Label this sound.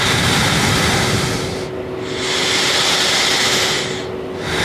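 breathing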